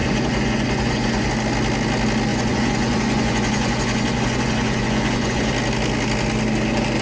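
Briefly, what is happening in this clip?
Bench drill press motor running with a steady hum while its bit drills out a metal rivet in a toy train car's frame, a higher cutting hiss over the hum.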